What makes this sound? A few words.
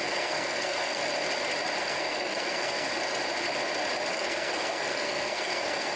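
electric motor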